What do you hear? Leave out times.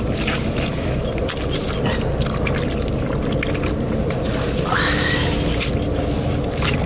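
Hands patting and smoothing wet mud in shallow water: scattered soft squelches, slaps and small splashes over a steady low background noise.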